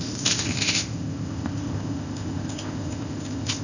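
Light metallic clicks and scrapes from a stainless garlic press and a spoon as crushed garlic is worked off into a cup of sour cream, loudest about half a second in with one more brief scrape near the end.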